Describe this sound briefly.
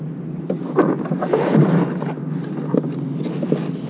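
Hands rummaging in a soft fabric fishing tackle bag.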